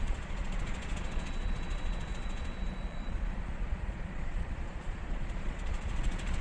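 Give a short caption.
Steady rumbling noise aboard a bulk carrier in heavy seas, heaviest in the low end, with a fine rattling texture over it.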